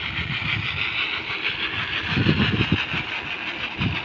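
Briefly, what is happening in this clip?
Paddy grain poured from a basket into a solar-powered thresher-cum-winnower.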